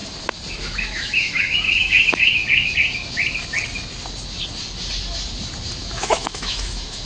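A bird chirping in a quick warbling run of notes for about three seconds, starting about half a second in. A few sharp clicks sound separately, the loudest about six seconds in, over a faint steady high hiss.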